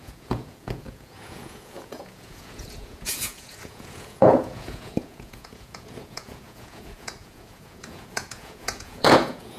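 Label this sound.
plastic wrap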